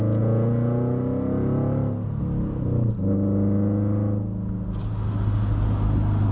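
Subaru Impreza's FB20 flat-four with an unequal-length header, heard from inside the cabin, pulling up through the revs under acceleration. A gear change about two seconds in drops the pitch before it climbs again, and a hiss of road noise joins about four and a half seconds in.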